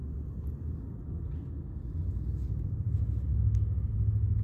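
Low outdoor rumble, growing louder about two seconds in, with a few faint ticks.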